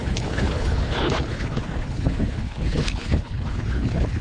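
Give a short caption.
Wind noise on a GoPro's microphone during a fast downhill mountain-bike descent. Under it is the rumble of knobby tyres over dirt and dry leaves, with frequent clicks and knocks from the bike.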